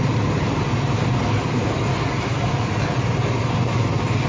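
Chickpea-flour gathiya deep-frying in a large kadai of hot oil: a steady sizzle over a steady low rumble.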